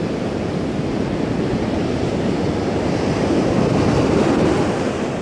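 Ocean surf breaking and washing up the sand close by, a steady rush that swells louder about three and a half seconds in, then eases.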